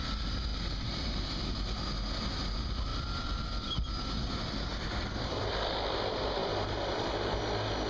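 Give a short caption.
Propeller aircraft's engine running steadily as the plane moves on the ground, heard from inside the cabin as a constant low hum.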